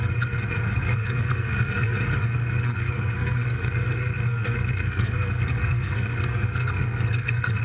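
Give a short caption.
Race buggy's built LS1 V8 running steadily at speed, heard from inside the open cabin as a constant drone mixed with the noise of the car travelling over the dirt.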